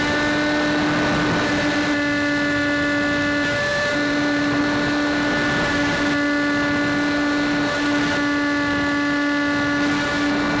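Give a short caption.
Electric motor and propeller of an AXN Floater Jet foam RC plane, heard through a keychain camera on board. The motor spins up.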